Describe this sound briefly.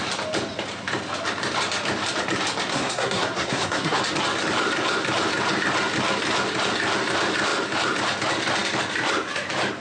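Electric food chopper running, mincing tomatoes to a fine pulp: a steady motor whine mixed with many rapid clicks of the pieces hitting the blade and bowl.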